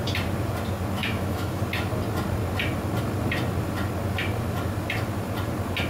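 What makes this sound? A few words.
ticking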